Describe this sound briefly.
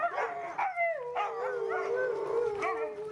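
Siberian huskies howling and yipping together, several voices overlapping with sliding pitch. It opens with a falling howl.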